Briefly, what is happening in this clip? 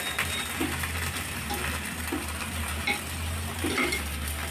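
Oil sizzling in an appe pan as the batter balls are turned over with a knife tip, which taps and scrapes against the metal cups in scattered light clicks.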